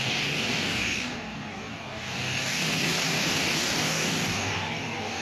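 Sri Lanka Railways Class M2b diesel-electric locomotive moving off and passing close by, its diesel engine working loudly. The sound dips briefly about a second in, then grows louder again as the engine side goes past.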